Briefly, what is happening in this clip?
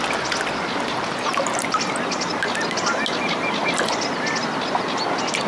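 Great crested grebe bathing: a steady run of small splashes, drips and patters of water as it dips and rolls to wash its feathers.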